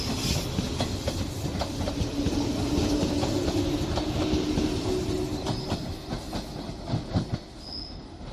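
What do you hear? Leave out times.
An electric train passing close by, its wheels clacking over rail joints, with a pitched motor hum that shifts in pitch and a few brief high squeals from the wheels.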